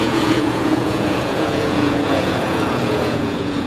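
A pack of sport-class race trucks running hard around a short oval, several engines sounding together as a steady roar. One truck passes close about half a second in, louder than the rest.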